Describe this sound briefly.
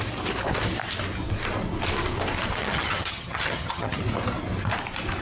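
Sheets of paper rustling and being handled, giving an irregular run of crinkles and small clicks.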